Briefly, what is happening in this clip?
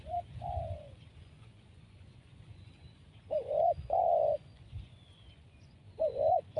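Spotted dove cooing.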